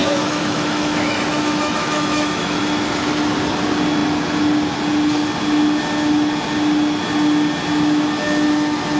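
Disc automatic-tool-change CNC router cutting a board, its spindle and dust extraction running with a steady whirring rush. A low hum pulses in and out about twice a second from about three and a half seconds in.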